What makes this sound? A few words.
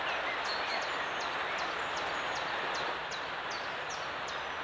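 stream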